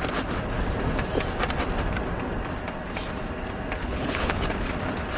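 Wind buffeting a tent: a steady low rumble with light rustling and ticking of the fabric.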